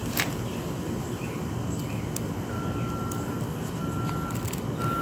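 A vehicle's reversing beeper sounds faintly, starting about halfway through: a steady single-pitched beep repeating roughly once a second. About half a second in there is one faint click of the cutters working on the lithium-ion battery.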